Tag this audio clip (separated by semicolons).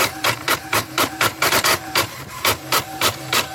paper; print; printer